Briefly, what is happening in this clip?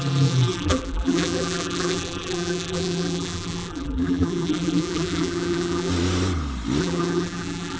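Compact tractor engine running while its front loader pushes and spreads crushed gravel.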